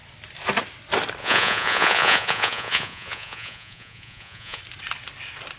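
Dry bamboo leaf litter crackling and crumpling, with a loud run of crackles lasting about two seconds, starting about a second in, then a few fainter crackles near the end.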